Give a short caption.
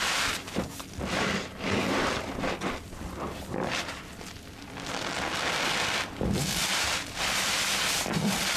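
Soap-soaked blue sponges squeezed and kneaded in thick lather by gloved hands: wet squishing and squelching of foam, coming in repeated swells with brief lulls.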